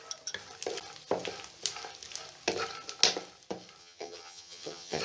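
Pieces of gond (edible gum) frying in ghee in a wok, sizzling, with a spoon scraping and clicking against the pan at irregular moments as it is stirred.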